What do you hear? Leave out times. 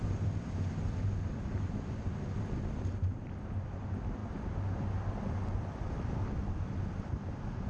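A vehicle's engine running at speed under heavy wind and road noise.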